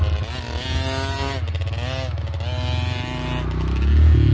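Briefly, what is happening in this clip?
Dirt bike engines riding a wooded trail, the pitch rising and falling again and again with the throttle.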